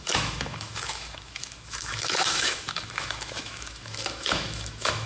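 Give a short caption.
Wet, sticky slime being kneaded and pressed by hand, giving irregular squelches and sharp pops.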